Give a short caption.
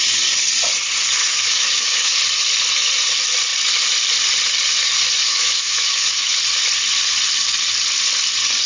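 Sliced shallots and garlic sizzling as they are sautéed in a stainless steel pot, a steady frying hiss.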